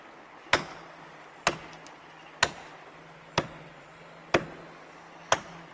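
Axe chopping into the trunk of a large standing tree: seven sharp blows at a steady pace of about one a second, each dying away quickly.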